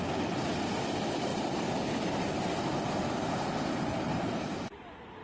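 Ocean surf breaking and washing up on a sandy beach: a steady, loud rushing noise that cuts off suddenly about four and a half seconds in, leaving a much quieter background.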